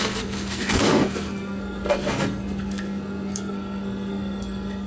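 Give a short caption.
Rustling and handling noises from something worked in the hands.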